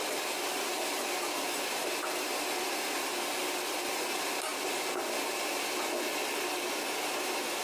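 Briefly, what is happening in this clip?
Steady rushing noise of a water softener running its regeneration (self-cleaning) cycle.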